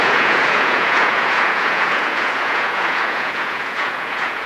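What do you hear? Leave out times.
Concert-hall audience applauding steadily.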